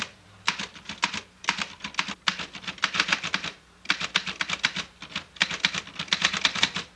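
Typewriter typing a letter: quick runs of keystrokes with short pauses between them.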